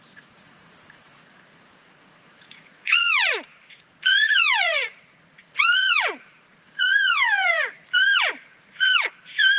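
Elk cow calls: a string of about six short mews, each sliding down from high to low pitch, beginning about two and a half seconds in.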